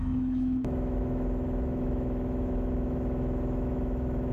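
A fishing boat's engine running steadily under way at low speed. There is an abrupt shift in its tone about a second in.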